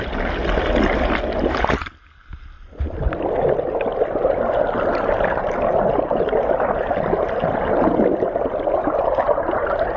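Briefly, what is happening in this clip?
Water rushing and gurgling around a camera held under water, steady throughout.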